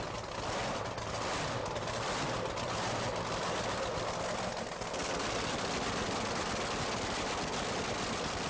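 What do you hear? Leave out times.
Supercharged racing-boat engine running with open exhaust pipes, a loud rapid crackle of firing strokes.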